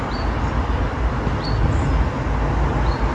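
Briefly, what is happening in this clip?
Outdoor ambience.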